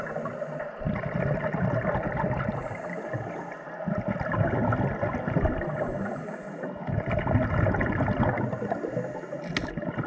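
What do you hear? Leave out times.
Scuba divers' regulator breathing heard underwater.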